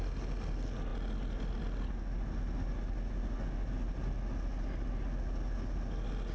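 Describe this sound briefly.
Telephone ringback tone over a phone's loudspeaker inside a moving car.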